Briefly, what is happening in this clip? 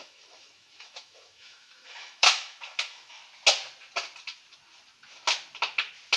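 Irregular sharp clicks and taps from hand work.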